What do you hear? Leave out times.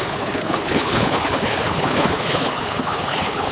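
Snowmaking machine (snow gun) running: a steady, loud hiss of spray, with a faint steady hum that comes and goes.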